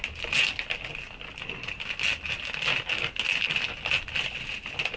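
Plastic wig packaging crinkling and rustling as it is opened by hand, with irregular sharp crackles.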